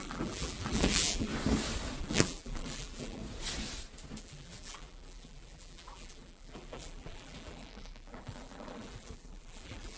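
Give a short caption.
Clothing and sheets rustling, with soft knocks, as a massage therapist shifts off a padded massage table.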